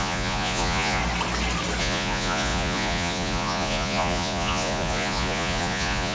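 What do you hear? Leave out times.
Steady aquarium water noise from an air stone bubbling, over a low steady hum.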